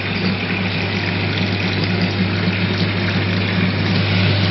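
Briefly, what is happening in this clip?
Marine reef aquarium's water circulation: a steady trickling and splashing of water, over a constant low hum from the tank's pumps.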